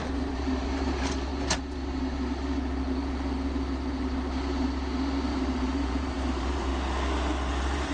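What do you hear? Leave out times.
L&T-Komatsu crawler excavator's diesel engine running steadily as the machine swings and works, with a couple of sharp knocks.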